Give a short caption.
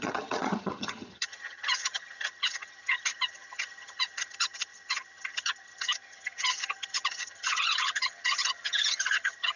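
Candy wrappers crinkling and crackling in a dense, long run of small sharp clicks.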